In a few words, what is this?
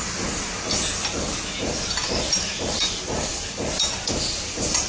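road traffic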